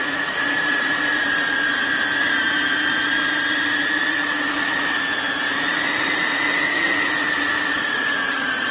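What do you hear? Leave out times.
Multirotor camera drone's motors and propellers whining steadily, the pitch wavering slightly up and down as it manoeuvres.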